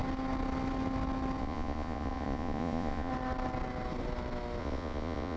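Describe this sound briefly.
Sportbike engine running at a steady cruise, its pitch drifting slowly up and down, over wind rushing on the microphone.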